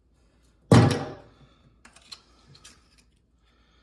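A single loud thunk about a second in, dying away over half a second, then a few faint clicks: a hard object such as an oyster shell or the oyster knife being put down while shucking at a stainless steel sink.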